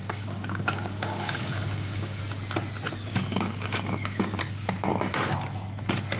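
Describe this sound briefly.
Irregular plastic clicks and knocks as a white network I/O box faceplate is handled and pushed into its slot in a modular wall plate, over a steady low hum.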